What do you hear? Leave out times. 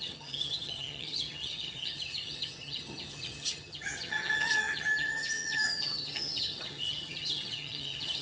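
Small birds chirping busily and continuously.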